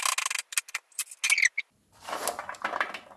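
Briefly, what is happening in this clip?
Knife chopping fresh comfrey roots on a wooden cutting board.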